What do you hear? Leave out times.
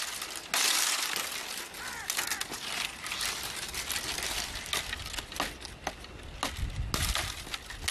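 Dry tree branches cracking and snapping as they are pulled and hacked off with a small hatchet. A string of sharp cracks with twigs rustling between them.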